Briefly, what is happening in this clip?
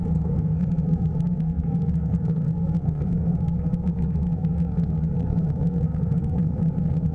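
Steady low rumble of wind buffeting the microphone and tyre noise from a bicycle rolling along a smooth paved bike path, heard through a camera riding on the bike.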